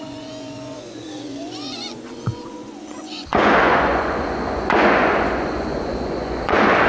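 Three loud gunshots about a second and a half apart, each a sharp crack followed by a long rolling echo. Before them, faint drawn-out animal calls.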